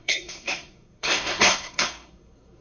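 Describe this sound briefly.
Metal kitchen dishes and utensils clattering and clinking as they are handled and set down.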